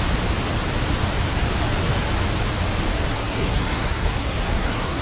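Rainbow Falls on the Wailuku River: a steady rush of falling water.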